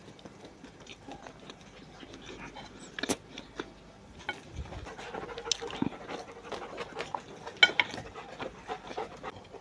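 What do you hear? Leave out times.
Close-miked eating sounds: crisp bites and chewing of fresh green onion and other food, with wet mouth clicks and smacks coming irregularly.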